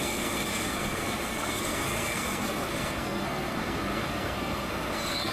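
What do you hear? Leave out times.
Steady background room noise: an even hiss with a low hum underneath, unchanging in level.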